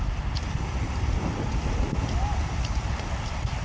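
Low rumble of wind and handling on a phone microphone, with soft, irregular footsteps on sand.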